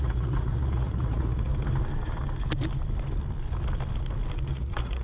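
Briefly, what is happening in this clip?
Wind rumbling steadily on an action camera's microphone while a single-speed mountain bike rolls along a dirt or gravel track. Scattered light ticks and clicks come from the tyres and bike.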